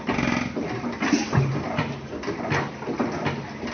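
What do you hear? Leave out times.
4 hp IHC Victor hit-and-miss engine running.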